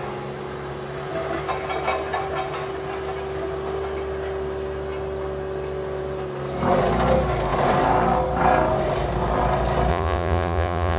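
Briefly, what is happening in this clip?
Heavy diesel engine running steadily.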